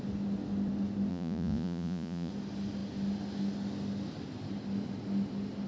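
Single-disc rotary floor machine running at a steady pitch, its motor humming as the rotating brush scrubs shampoo into carpet.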